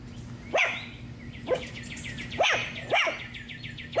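Aussiedoodle (Australian Shepherd–poodle cross) puppy, about seven and a half weeks old, barking five times with short pauses, each bark falling in pitch, the second one weaker. They are alert barks at something the owner says isn't there.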